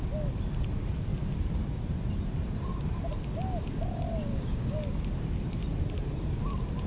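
Doves cooing in short arched notes, with another bird giving a brief high chirp every second or two, over a steady low rumble. A single sharp knock near the end.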